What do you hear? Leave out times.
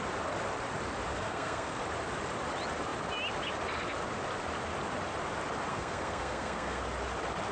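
Chuya mountain river rushing in a steady, even roar of water.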